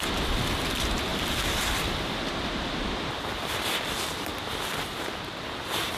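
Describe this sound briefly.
Steady outdoor background rush with scattered rustles and a few sharp clicks from camping gear being handled as it is packed away.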